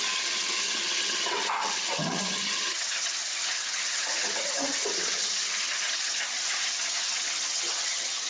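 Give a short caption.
Torpedo scad (chencaru) frying in hot oil in a nonstick pan, a steady sizzle. Now and then a metal spatula scrapes and knocks in the pan as the fish is turned.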